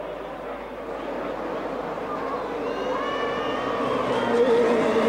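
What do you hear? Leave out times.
A sudden crash as two A1GP open-wheel race cars collide.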